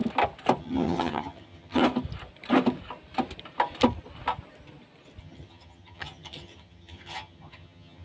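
Spinning reel being handled and cranked, giving a run of irregular clicks and rattles that thin out about halfway through.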